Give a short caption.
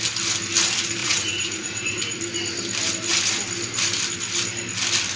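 Foil (mylar) balloon crinkling and rustling in irregular bursts as hands press it flat to squeeze the air out of it.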